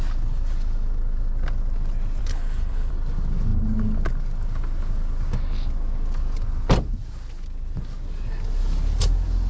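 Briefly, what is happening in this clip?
Car heard from inside its cabin, moving slowly over a pebble riverbank: a steady low engine and tyre rumble.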